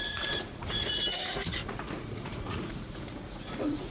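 Metro ticket gate beeping twice as a pass is validated, each beep short and steady, followed about one and a half seconds in by a brief loud burst of noise, over a steady background hum.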